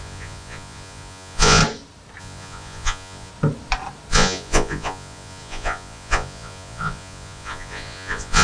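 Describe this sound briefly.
Small steel wrench clicking and tapping on the grid heater bus bar nut and the metal intake plate as the nut is worked loose in short turns, an irregular series of sharp clicks with a few louder knocks. The nut turns stiffly on a hard spot in the threads.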